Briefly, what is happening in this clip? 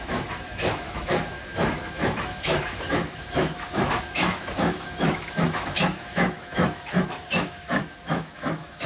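Ex-Queensland Railways AC16-class steam locomotive pulling away with its train: sharp exhaust chuffs that quicken steadily as it gets the train moving, with steam hissing around the cylinders.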